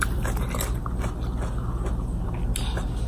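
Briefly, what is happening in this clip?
A person chewing and crunching a cucumber salad with ramen noodles, with scattered sharp clicks throughout, over a steady low hum.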